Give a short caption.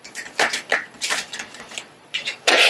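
A metal spoon scraping and clicking against a pie dish as soft pie-base dough is pressed and spread into it, in short irregular strokes, with a few louder knocks along the way.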